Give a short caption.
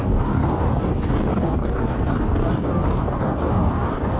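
Steady, loud wind buffeting on a handlebar-mounted camera's microphone from riding a road bike at about 35 km/h.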